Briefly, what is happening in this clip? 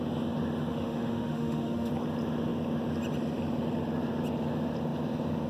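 An engine running steadily at constant speed: an even, low drone that does not change.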